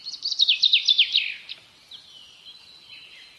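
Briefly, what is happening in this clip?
A songbird singing.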